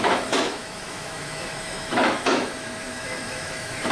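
Steady machine hum with several constant tones, broken by a pair of short hissing bursts that repeats about every two seconds.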